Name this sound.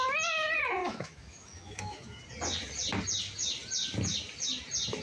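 cat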